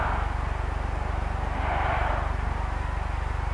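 Steady hum and hiss of an old film soundtrack, with two soft swells of hiss.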